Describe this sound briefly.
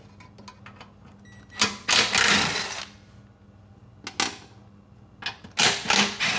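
Cordless impact driver running in five short bursts.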